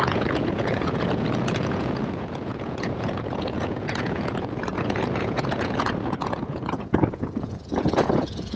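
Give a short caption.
Great Lakes biplane's engine idling with an even, knocking beat after parking, heard from the open cockpit.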